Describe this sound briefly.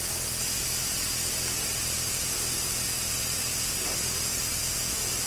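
Steady background hiss with a faint low hum and no distinct event: shop room tone.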